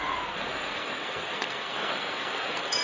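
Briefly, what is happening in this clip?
River rapids rushing over boulders: a steady, loud rush of water.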